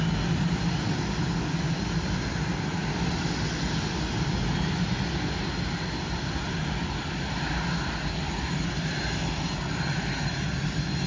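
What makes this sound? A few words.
jet engine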